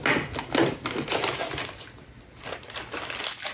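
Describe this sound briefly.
Things being moved about in a desk drawer by hand: a string of knocks and taps from notebooks and objects, with crinkling of plastic packaging at times.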